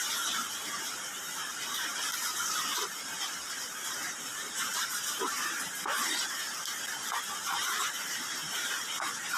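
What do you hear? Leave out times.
Chef's knife cutting small mackerel tuna crosswise on a wooden cutting board: soft slicing through flesh and bone, with scattered sharp taps of the blade against the board, over a steady background hiss.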